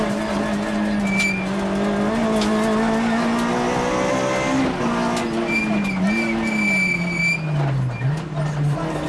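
Rally car engine heard from inside the cabin at high revs, its pitch climbing slightly, then falling over about two seconds as the car slows, and picking up again near the end. A thin, high squeal sounds for about a second and a half, some six seconds in.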